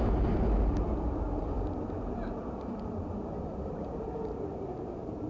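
A combat robot's drive running as it spins and manoeuvres on the arena floor, a heavy low rumble that eases off about two seconds in.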